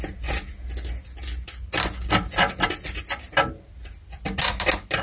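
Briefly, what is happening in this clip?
A thin metal tool scraping and scratching crusty deposits off the ribbed stainless-steel coil inside a boiler's combustion chamber, in quick gritty strokes.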